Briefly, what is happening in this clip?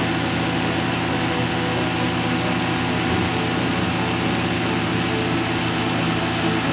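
Tandem paramotor's engine and propeller running steadily in flight, heard close up from the frame: a constant droning hum at unchanging power.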